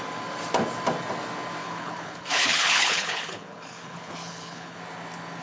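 A commercial deck oven's door is unlatched with two clicks and pulled open, then a rushing scrape lasts about a second, about two seconds in. A steady hum of the oven and kitchen equipment runs underneath.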